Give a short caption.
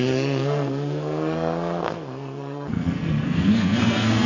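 A Mitsubishi Lancer Evolution rally car's turbocharged four-cylinder engine at hard throttle, revving up through the gears with a short drop in pitch at each shift.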